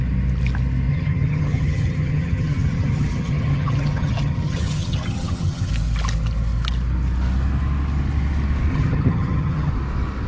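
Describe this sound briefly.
A small engine drones steadily and low. Over it come scattered light splashes and clicks as a woven bamboo basket trap is pressed down and lifted in shallow muddy water.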